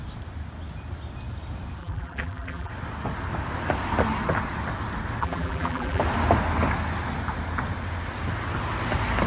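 Road traffic: vehicles passing, their noise swelling midway and again near the end, over a steady low rumble, with scattered light clicks.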